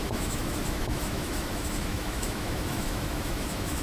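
Marker pen writing on a whiteboard: faint scratching strokes as a word is written out.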